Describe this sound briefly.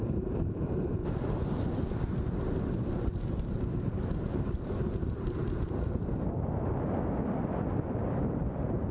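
Wind rumbling over the microphone of an Ion Air Pro Lite action camera on a moving bicycle: a loud, steady noise.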